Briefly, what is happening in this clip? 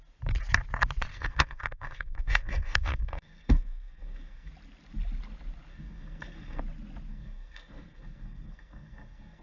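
Sea kayak moving through the water: splashing and water lapping against the hull.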